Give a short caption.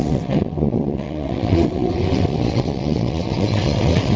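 Chichibu Railway stainless-steel electric train pulling away along the platform, its motors rising in pitch and its running noise growing louder as it gathers speed.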